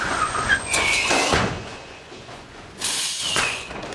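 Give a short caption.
Fireworks and firecrackers going off.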